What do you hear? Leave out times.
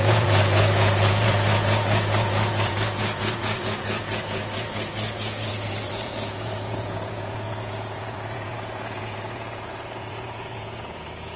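A pulling truck's engine runs hard at full throttle while it drags the weight sled down the track, with a regular pulsing beat.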